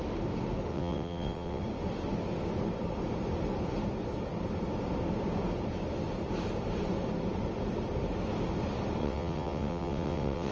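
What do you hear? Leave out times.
Autorack freight cars rolling past.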